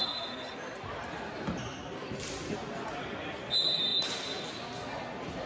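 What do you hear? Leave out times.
Volleyball being played on an indoor gym court: the ball being struck and hitting the floor.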